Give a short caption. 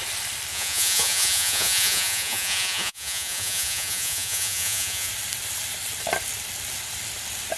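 Meat sizzling as it fries in a clay pot over a wood fire.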